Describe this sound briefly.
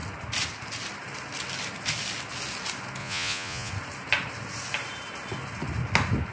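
Plastic courier mailer bag crinkling and rustling as it is handled and pulled off a boxed phone.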